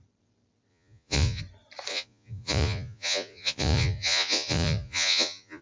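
Spring-loaded desoldering pump (solder sucker) being cocked and fired again and again to suck molten solder off the rectifier pads: a string of sharp snaps and clacks starting about a second in, roughly one or two a second.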